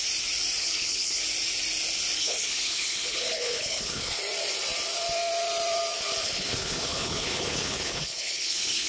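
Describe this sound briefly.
Angle grinder with a thin cutting disc slicing through galvanized sheet-steel cable trunking: a steady, high hiss of the disc in the metal.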